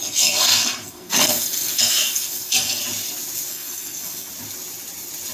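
Egg omelette frying in oil on a tawa, with a steady sizzle. A metal spatula scrapes across the pan a few times in the first three seconds.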